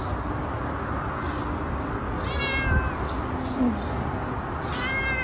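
Domestic cat meowing twice, once about two and a half seconds in and again near the end, each a short rising-then-falling call over steady background noise.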